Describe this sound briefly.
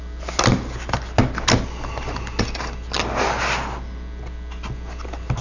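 A plastic drill-bit case handled on a workbench: scattered clicks and knocks as it is set down and its lid opened.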